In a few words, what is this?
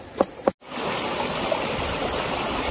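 kitchen knife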